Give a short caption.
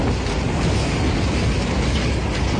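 Long freight train of covered box wagons passing close by at speed: a loud, steady rumble with the clatter of steel wheels over the rail joints.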